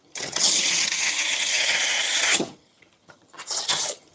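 Packing material being handled: a loud rasping rip or slide lasting about two seconds, then a few short rustles.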